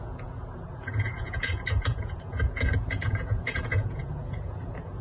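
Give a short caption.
Small metal parts and a tool clicking and tapping against a metal Stirling engine model kit as it is assembled by hand.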